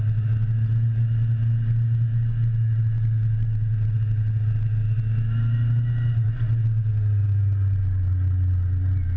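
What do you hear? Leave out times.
Motorcycle engine running at a steady cruise, with wind rushing over the mount.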